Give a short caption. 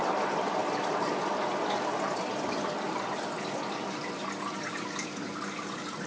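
Aquarium water noise.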